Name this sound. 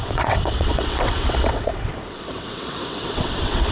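paddle board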